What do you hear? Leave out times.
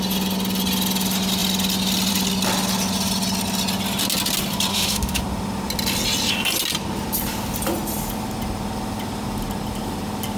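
CNC 3D wire bending machine running, a steady hum under stretches of higher whirring as it feeds and bends the wire. A few sharp metallic clacks come through.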